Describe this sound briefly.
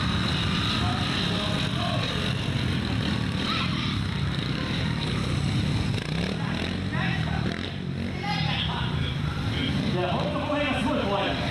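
Trials motorcycle engines running as riders ride them on the rear wheel, mixed with voices.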